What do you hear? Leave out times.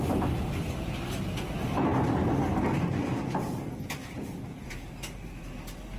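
A heavy truck driving aboard a ferry.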